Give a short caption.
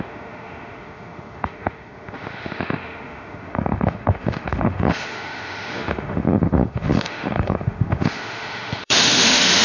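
Water pouring over a low river weir.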